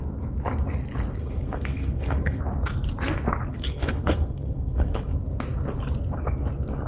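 A person biting into and chewing a whole rotisserie chicken close to a clip-on microphone: many short, irregular mouth clicks and smacks, busiest around the middle and again near the end.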